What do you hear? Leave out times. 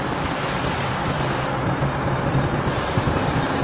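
Steady low hum and rumble of heavy machinery in a large steel warehouse, such as an idling diesel truck or the building's cranes and plant.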